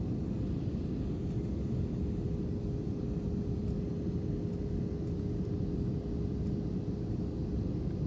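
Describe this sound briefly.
Steady cabin noise of an Airbus A320-family jet airliner in flight.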